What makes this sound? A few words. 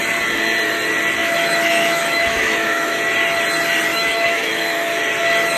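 vacuum cleaner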